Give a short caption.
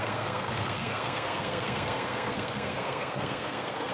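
HO-scale model train, a Roco NS 1100 electric locomotive with its coaches, running along the track.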